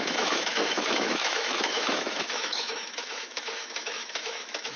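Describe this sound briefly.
Factory machinery making oil-filter parts, running with dense metallic rattling and clicking. The sound changes abruptly several times.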